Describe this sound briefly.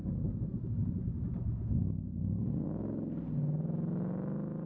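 2012 Ford Mustang 5.0 V8 through a freshly installed Pype Bomb aftermarket exhaust, driving past close by and pulling away.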